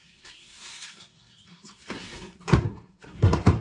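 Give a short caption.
Intermittent thunks, clicks and rustles from a heavy yellow shore-power extension cord being pulled, coiled and stowed at a truck camper's side compartment, over a faint low steady hum.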